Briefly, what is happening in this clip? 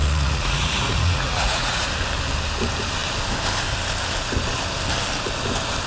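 Onions and mushrooms sizzling steadily in a frying pan, with a few faint soft knocks as boiled rotini pasta is tipped in from a bowl.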